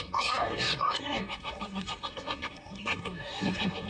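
Muscovy ducks huffing and hissing in quick breathy puffs, with a few short, low falling notes.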